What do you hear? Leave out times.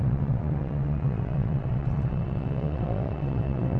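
Airbus A330-300 twin-engine jet airliner climbing out after takeoff: a deep, steady engine rumble that slowly fades as it draws away.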